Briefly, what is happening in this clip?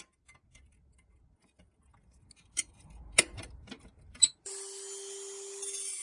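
Scattered sharp metal clicks and taps as pliers work at the rusty steel wheel hub of a toy truck.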